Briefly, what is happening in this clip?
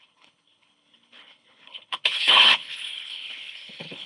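Corded electric drill run in five short bursts, each time its motor whine falling away as it spins down after the trigger is released. A few small clicks fall between the bursts.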